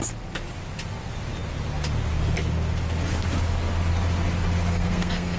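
Engine of a tour coach running steadily while driving in heavy rain, heard from inside: a low steady drone under a constant hiss, with scattered sharp ticks. The level drops suddenly about a third of a second in, then rises slowly again.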